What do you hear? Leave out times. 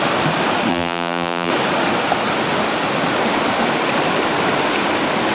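Floodwater rushing and churning as it pours over a road and embankment: a steady, unbroken rush of water.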